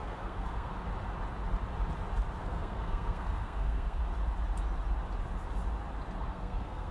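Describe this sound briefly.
A car driving through city streets: a steady, deep rumble of engine and tyre noise.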